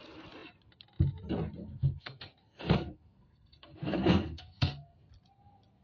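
Crumpled paper pattern rustling and crinkling under the hands as a tape measure and ruler are moved across it. A few sharp taps and clicks come in between, the sharpest just before the end.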